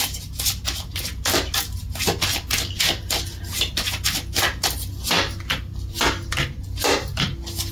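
Tarot cards being shuffled and handled: a run of quick, soft card flicks and riffles, with a few louder snaps spread through.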